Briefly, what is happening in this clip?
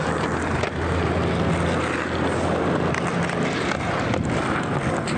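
Skateboard wheels rolling on rough concrete with a steady rumble, broken by sharp clacks of the board popping and landing.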